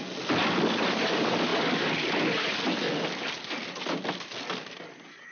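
Fire flaring up in a hay barn: a loud rushing roar full of crackles that starts suddenly and dies down near the end.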